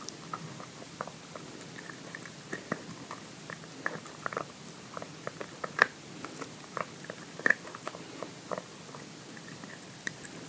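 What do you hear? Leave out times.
Small dog chewing and biting pig's-trotter meat held in a person's fingers.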